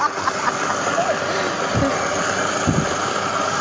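Countertop blender running steadily, blending a thick oat-and-banana pancake batter, with faint voices beneath.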